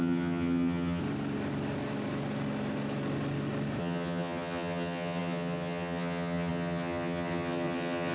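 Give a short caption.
Motorboat engine running with a steady drone, its pitch shifting a few times.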